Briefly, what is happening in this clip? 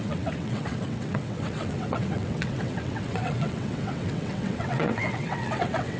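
Chickens clucking, with scattered light taps of a knife blade on a wooden cutting board as fish is sliced.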